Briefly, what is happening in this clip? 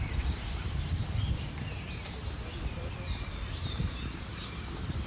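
Street ambience: birds chirping over a steady low traffic rumble.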